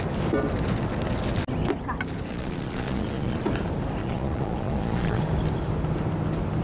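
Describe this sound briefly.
French toast sticks and sausage sizzling on a hot portable propane griddle, a steady hiss, with a few light clicks and rustles as food is laid down.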